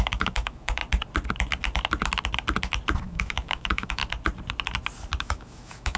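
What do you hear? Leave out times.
Continuous fast typing on a lightly modded HexGears Soda68 mechanical keyboard with Gateron Silver linear switches and PBT double-shot Cherry-profile keycaps: a dense, uneven run of key presses.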